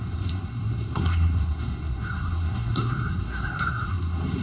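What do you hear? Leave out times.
Metal ladle stirring greens and luffa through a stainless steel soup pot, with a few sharp clinks of the ladle against the pot.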